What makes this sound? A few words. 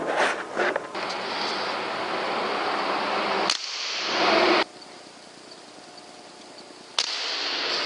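air rifle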